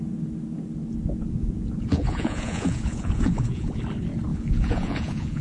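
Sound on a bass boat while a hooked bass is played on a spinning rod: a steady low hum over water and wind rumble. A louder stretch of crackling, rustling handling noise comes from a little under two seconds in until near the end.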